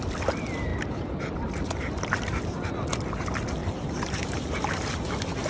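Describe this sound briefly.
Dog digging in wet beach sand with its front paws: quick, irregular scratching and scraping of sand over a steady background rush.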